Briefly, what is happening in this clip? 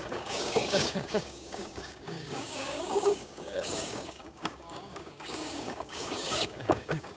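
1/10-scale RC rock crawlers driving and ramming into each other over twigs and leaf litter: electric motors and gearboxes whining, with irregular clicks and knocks as the trucks bump, roll over and scrabble across the sticks.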